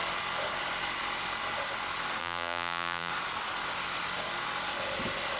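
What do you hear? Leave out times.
Cordless reciprocating saw with a carbide-tipped blade cutting through a steel railway rail: a steady, even rasping whine of the blade in the steel.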